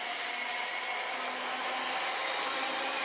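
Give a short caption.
A London Midland Class 350 Desiro electric multiple unit passing close, its traction equipment whining in several steady tones.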